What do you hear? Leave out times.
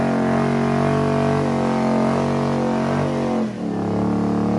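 Dodge Charger's engine held at high revs during a burnout, rear tyres spinning on concrete.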